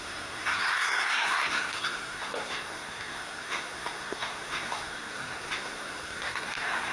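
Two puppies gnawing on a chew bone: scattered sharp clicks of teeth on the chew, with a short noisy burst about half a second in and one louder click near the end.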